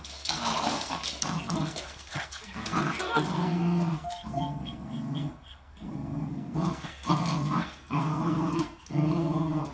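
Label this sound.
dog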